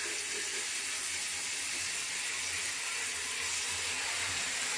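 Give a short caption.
Handheld shower spraying water into a bathtub and over a wet cat, a steady hiss.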